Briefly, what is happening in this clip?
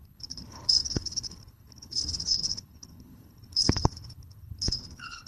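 Clear plastic bag rustling and crinkling in short bursts as a rabbit shakes its head with the bag caught on it.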